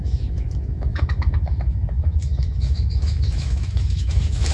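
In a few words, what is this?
bird wings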